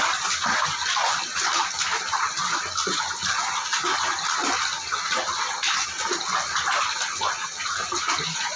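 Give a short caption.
Water lapping and splashing gently in a small stone-lined soaking pool, a steady wash of many small irregular splashes and trickles.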